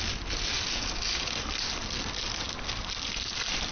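Clear protective plastic wrap on a new handbag's handle crinkling and crackling irregularly as it is handled.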